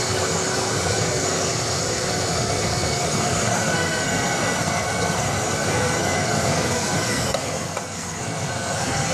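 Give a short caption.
Shop vacuum running steadily, sucking lint out of a dryer vent pipe.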